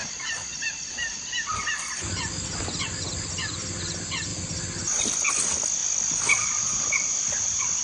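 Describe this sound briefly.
Night chorus of crickets and other insects: a steady high trill with rows of short repeated chirps, the mix shifting a few times.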